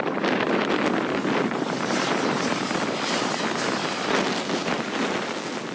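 Twin-engine jet airliner on landing approach passing low overhead: a steady jet rumble and rush, loudest about half a second in and slowly fading, with wind buffeting the microphone.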